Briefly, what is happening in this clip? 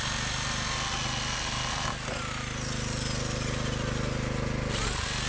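Corded electric jigsaw cutting lengthwise through a thick wooden board, its motor whining steadily under the blade's rapid chatter. The pitch dips and picks up again a few times as the load on the blade changes.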